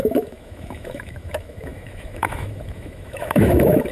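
Muffled water noise heard through an underwater camera: a low rumble with a few sharp clicks, then a louder rush of water with knocks near the end.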